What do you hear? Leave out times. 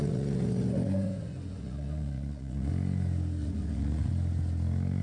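Engine sound of a John Deere Gator 4x4 utility vehicle revving up and down repeatedly as it drives over rough grass.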